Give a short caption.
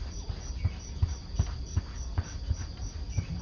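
Insects, crickets or similar, calling steadily.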